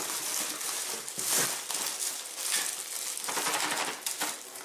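Plastic wrapping crinkling and crackling irregularly as a wrapped package is handled and pulled out of a cardboard box.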